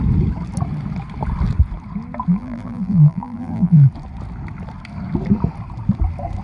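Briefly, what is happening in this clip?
Water sloshing and gurgling around a submerged camera: a muffled, low churning rumble with irregular knocks.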